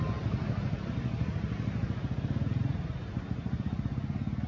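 An engine running steadily at idle: a low, even rumble.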